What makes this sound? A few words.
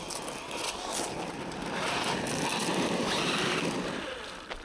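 RC truck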